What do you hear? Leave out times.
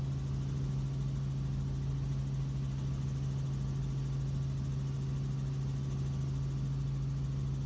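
Helicopter engine and rotor noise heard from inside the cabin in flight: a loud, unchanging mechanical hum with a strong low tone.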